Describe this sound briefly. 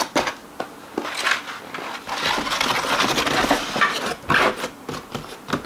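Paper-pulp egg trays being handled and laid into a plastic tub.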